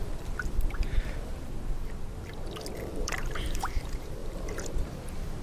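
Wind buffeting the microphone: a steady, low rumbling noise, with a few faint clicks scattered through it.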